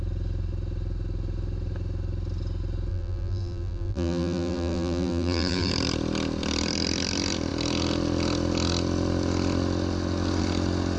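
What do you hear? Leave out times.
Honda Grom's small single-cylinder engine running steadily under way.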